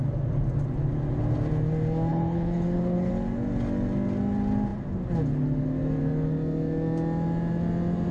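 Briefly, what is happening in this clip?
Citroën Saxo VTS's 1.6-litre eight-valve four-cylinder engine pulling hard under load, heard from inside the cabin: the revs climb steadily.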